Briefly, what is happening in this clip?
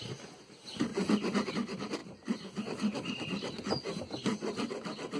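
Multitool's small folding saw blade cutting a thin dry branch by hand, with quick back-and-forth rasping strokes.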